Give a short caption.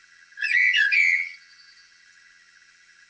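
A songbird singing.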